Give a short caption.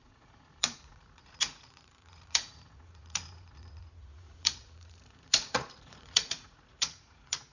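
Two Beyblade spinning tops clashing in a plastic stadium: a run of sharp clicks and knocks as they hit each other and the stadium walls, with two bursts of rapid clattering.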